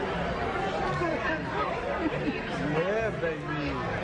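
Chatter of many overlapping voices of diners filling a busy restaurant dining room, at a steady level with no single voice standing out.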